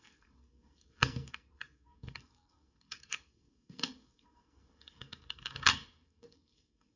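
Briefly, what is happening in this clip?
Metal parts of a Luger P08 pistol being handled during takedown: about eight sharp clicks and knocks at uneven spacing as the takedown lever is turned and the side plate is lifted off and set down.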